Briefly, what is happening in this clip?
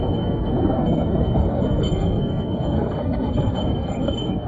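Hardtail cross-country mountain bike rolling fast down a rocky dirt trail: tyres crunching over rocks and roots, and the bike rattling and clinking over every bump.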